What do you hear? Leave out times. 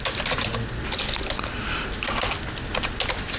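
Typing on a computer keyboard: a run of irregular keystrokes.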